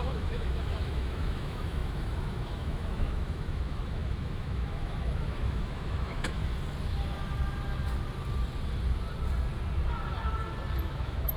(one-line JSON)
{"title": "Ln., Sec., Linsen Rd., Huwei Township - At the corner of the road", "date": "2017-03-03 14:08:00", "description": "Fireworks and firecrackers, Traffic sound, Baishatun Matsu Pilgrimage Procession", "latitude": "23.70", "longitude": "120.42", "altitude": "27", "timezone": "Asia/Taipei"}